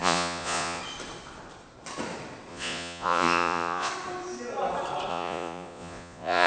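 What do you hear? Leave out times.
Badminton rackets striking a shuttlecock in a doubles rally.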